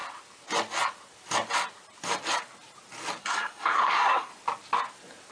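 Kitchen knife cutting through aubergine onto a cutting board, dicing the slices into cubes: short rasping strokes, often in pairs, a little under a second apart, with a longer, louder cut about three and a half seconds in.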